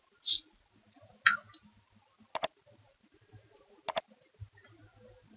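A few faint clicks from working at a computer in near silence. The sharpest are two quick double clicks, about two and a half and four seconds in.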